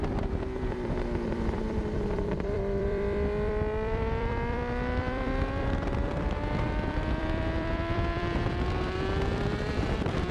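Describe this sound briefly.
Suzuki GSX-R750's inline-four engine at full throttle on track: the exhaust note climbs in pitch through the gears, with short breaks at the upshifts, and drops away as the bike slows for corners, over steady wind rush.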